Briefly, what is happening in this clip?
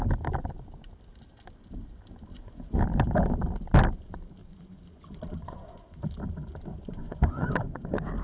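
Water rushing and gurgling around an underwater camera housing as a spearfisher swims near the surface.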